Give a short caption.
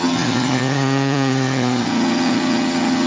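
Two-stroke chainsaw at full throttle bucking a hickory log, cutting hard with a chain that is not sharp, its engine note sagging and recovering under the load.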